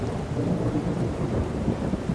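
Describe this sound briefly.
Thunderstorm.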